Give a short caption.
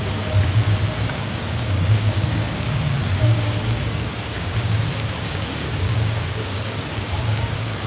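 A steady, high-pitched drone of insects, unchanging throughout, over a low rumble.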